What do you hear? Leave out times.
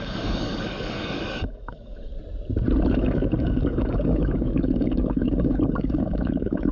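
Scuba diver breathing through a regulator underwater.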